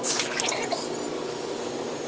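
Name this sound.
hex key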